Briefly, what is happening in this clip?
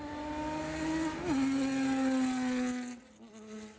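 Competition rally and off-road cars driving past on a hillclimb course, their engines running hard under load.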